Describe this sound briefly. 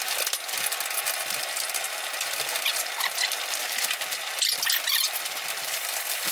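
Saucepans of water and oil-and-beeswax mixture boiling on an electric stovetop.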